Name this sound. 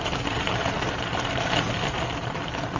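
rain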